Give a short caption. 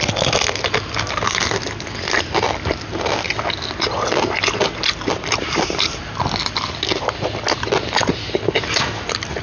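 Close-up chewing and crunching of fried fish head curry with rice eaten by hand, with many irregular sharp clicks and crunches.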